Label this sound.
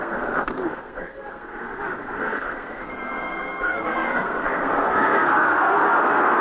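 crowd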